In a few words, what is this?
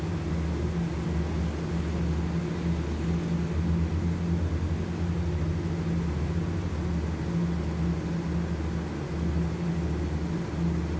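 diesel train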